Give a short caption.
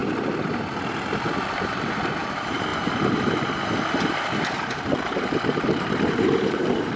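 Kubota M6040SU tractor's four-cylinder diesel engine working hard as the tractor tries to drive out of deep paddy mud, its loudness swelling and easing throughout.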